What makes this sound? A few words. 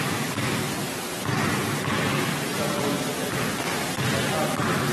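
basketball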